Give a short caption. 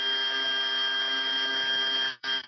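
Loud, steady buzzing tone with many overtones, coming through the video call from a participant's unmuted microphone.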